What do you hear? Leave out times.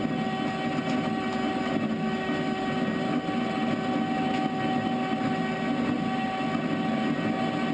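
Metal lathe taking a roughing cut on a steel billet with an ISCAR insert tool, spindle running in reverse: a loud, steady cutting noise with a held whining tone.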